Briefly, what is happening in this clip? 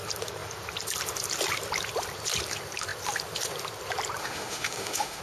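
Kayak paddle strokes in calm lake water: irregular drips, trickles and small splashes as the blades dip and lift. There are a few sharper clicks among them.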